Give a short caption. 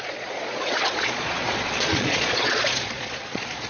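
Leaves and brush rustling, with twigs crackling, as someone pushes through dense undergrowth.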